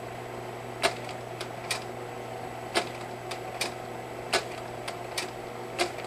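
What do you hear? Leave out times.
Kodak Carousel 850H slide projector running with a steady hum from its cooling fan, while sharp mechanical clicks come from the slide-change mechanism as the remote's buttons are pressed.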